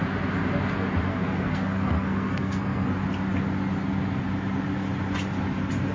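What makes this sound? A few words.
machinery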